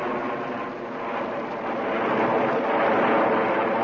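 Jet airliner flying overhead, its engines making a steady, even rush of noise with a faint whine that grows louder about two seconds in.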